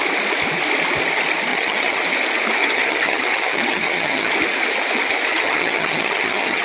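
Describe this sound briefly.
Shallow, fast stream flowing over rocks: a steady rushing and rippling of water that does not change.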